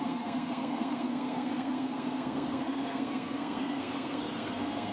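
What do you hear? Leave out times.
Home-built turbocharger-type gas turbine engine running.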